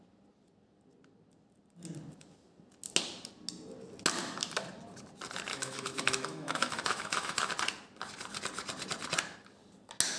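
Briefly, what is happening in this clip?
Crinkling and crackling of a plastic wrapper being torn off a toy-and-candy egg by hand, with clicks of the hard plastic egg shell and a foil lid being peeled back. It comes in bursts of rapid crackles separated by short quiet pauses.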